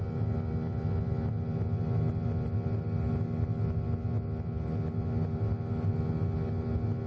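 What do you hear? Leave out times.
Cabin noise of a Boeing 737-800 climbing after takeoff, with its CFM56-7B jet engines at climb power. It is a loud, steady rumble with a cluster of steady engine tones above it.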